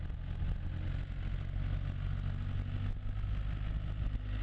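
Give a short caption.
John Deere 310D backhoe's turbocharged four-cylinder diesel engine (John Deere 4039DT) running steadily at low speed.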